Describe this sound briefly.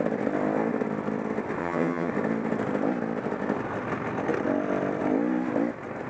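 KTM 300 XC-W dirt bike's two-stroke single-cylinder engine running under way, its pitch rising and falling as the throttle is worked on and off.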